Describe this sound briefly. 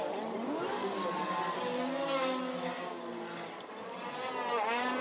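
Motorcycle engine revving, its pitch rising and falling again and again.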